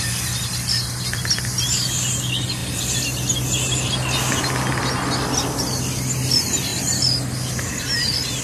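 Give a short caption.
Small birds chirping and twittering in quick short calls, over a steady low hum and passing swells of rushing noise.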